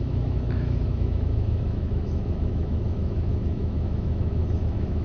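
Touch-free automatic car wash running during its pre-soak pass, heard from inside the car's cabin as a steady low rumble.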